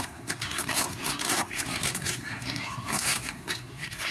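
Irregular rustling and scraping of leafy plants being handled, a quick run of short crisp bursts of differing loudness.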